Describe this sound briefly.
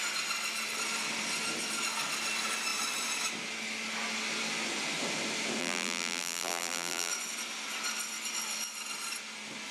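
Band saw cutting frozen tuna.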